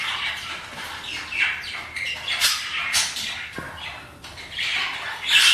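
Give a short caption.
A flock of budgerigars chattering and warbling without pause.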